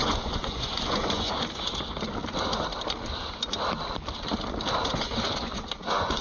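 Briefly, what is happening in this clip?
Mountain bike descending a dirt forest trail at speed: tyres running over dirt and dry leaves, with the constant rattle and clatter of the bike's chain and frame over bumps.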